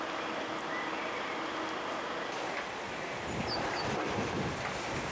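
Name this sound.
outdoor ambience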